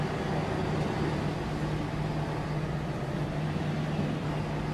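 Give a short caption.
Volvo B10M's six-cylinder turbo diesel engine running as the bus drives, heard from inside the passenger cabin, a steady drone whose low note fades and returns.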